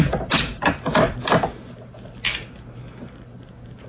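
Sharp plastic clicks and clacks of makeup products being picked through and handled: about five in quick succession in the first second and a half, then one more about two and a half seconds in.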